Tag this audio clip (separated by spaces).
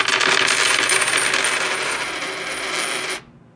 change clink coin coins drop dropping fall money plunk